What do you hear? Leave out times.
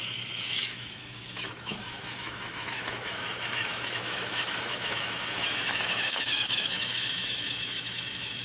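Battery-powered toy train running on plastic track.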